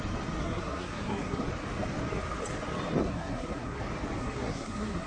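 Steady low rumble of wind on the microphone and tyre noise while riding an electric bike.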